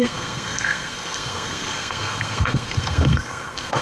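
Computer keyboard keystrokes: a few faint, scattered clicks in the second half, typing a search query.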